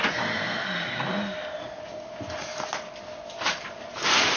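Packaging being handled: a sliding scrape for the first couple of seconds, a sharp click about three seconds in, then loud crinkly rustling of a plastic bag near the end.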